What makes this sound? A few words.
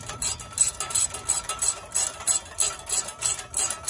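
ratchet wrench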